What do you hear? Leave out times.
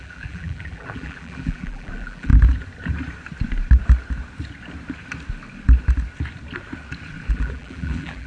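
Kayak being paddled: the paddle splashing and water slapping, with irregular low thumps and knocks against the hull, heard close up through a camera mounted on the kayak over a steady hiss.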